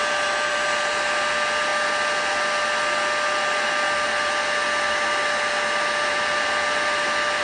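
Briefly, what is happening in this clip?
Electric heat gun running, warming the connecting-rod screws.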